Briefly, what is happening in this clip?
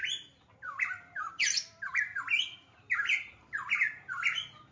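Caged pitohui (cucak emas papua) singing loudly.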